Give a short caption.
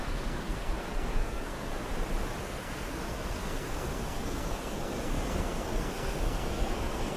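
Wind buffeting the microphone in gusts, with surf rushing steadily beneath it.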